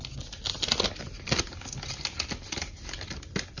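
A trading-card pack wrapper being crinkled and torn open by hand, a fast irregular run of sharp crackles.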